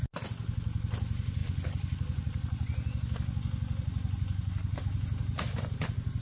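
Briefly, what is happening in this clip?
A motor engine running steadily at an even pace, with a steady high thin tone above it.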